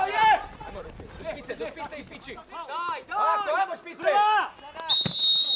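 Referee's whistle: one short, shrill blast of under a second, about five seconds in, stopping play. Men's shouts of instruction come before it.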